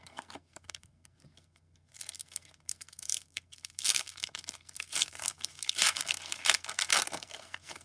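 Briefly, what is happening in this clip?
A foil wrapper on an O-Pee-Chee Coast to Coast hockey card pack being torn open and crinkled by hand. A few light rustles come first.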